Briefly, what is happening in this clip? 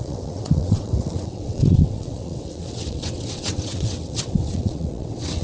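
Short grass rustling and crackling as plastic Schleich toy horses are walked through it by hand.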